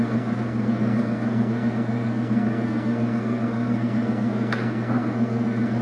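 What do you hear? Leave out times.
Small metal lathe running with a steady motor hum while its cutter works on a quarter-inch steel rod.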